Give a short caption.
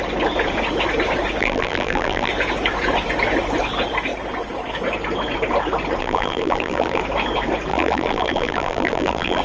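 Water trickling and splashing steadily, with a faint, steady high-pitched whine above it.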